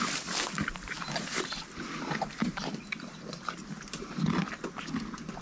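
Two donkeys grazing and eating watermelon close up: irregular crunching, tearing and snuffling as they bite and chew grass and fruit, with one sharp crunch a little under halfway through.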